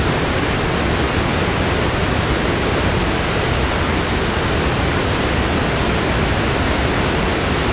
Sound effects > Natural elements and explosions
250607 Albi River north
Subject : Recording of the river/dam northen side of the river. Date YMD : 2025 06 07 (Saturday). Early morning. Time =05h30ish Location : Albi 81000 Tarn Occitanie France. Hardware : Tascam FR-AV2, Rode NT5 with WS8 windshield. Had a pouch with the recorder, cables up my sleeve and mic in hand. Weather : Grey sky. Little to no wind, comfy temperature. Processing : Trimmed in Audacity. Other edits like filter, denoise etc… In the sound’s metadata. Notes : An early morning sound exploration trip. I heard a traffic light button a few days earlier and wanted to record it at a calmer time.
2025, 81000, Albi, City, dam, Early, Early-morning, France, FR-AV2, hand-held, handheld, Mono, morning, NT5, Occitanie, Outdoor, river, Rode, Saturday, Single-mic-mono, Tarn, Tascam, urbain, water, Wind-cover, WS8